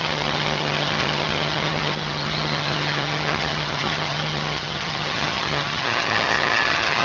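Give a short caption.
Heavy rain falling steadily on pavement, puddles and roofs, an even, dense hiss, with a low steady hum underneath.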